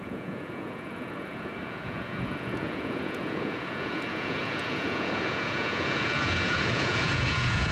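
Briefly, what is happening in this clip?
Heavy jet airliner on its take-off run, passing close.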